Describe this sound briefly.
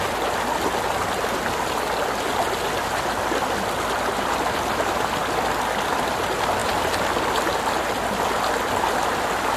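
A steady rush of flowing water, even and unbroken.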